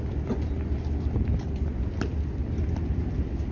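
Steady low rumble of street traffic, with a few short clicks scattered through it.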